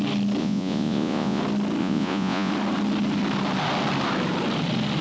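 Fairey Firefly's piston engine droning steadily at high power on the take-off run from a carrier deck.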